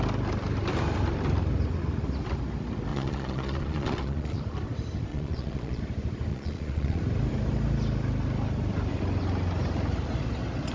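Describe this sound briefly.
Street traffic.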